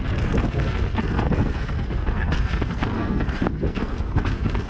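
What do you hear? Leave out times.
Mountain bike rattling and clattering over a rough trail of rocks and roots, with many small knocks from the chain and frame. Wind buffets the microphone throughout.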